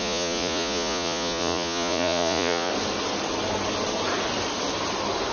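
Tap water running steadily into a washbasin while cloths are rinsed under it.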